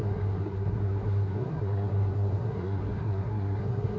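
Steady cockpit noise of a Learjet 35 on final approach: the drone of its two Garrett TFE731 turbofans and rushing air, with a steady low hum.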